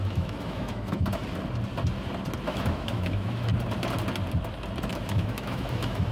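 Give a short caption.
Heavy rain pelting a car's roof and windshield, heard from inside the car as a dense, steady patter with many sharp individual hits, over a low hum.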